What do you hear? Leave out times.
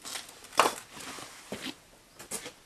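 Firebricks being handled and stacked: a series of short, dry scrapes and knocks of brick against brick.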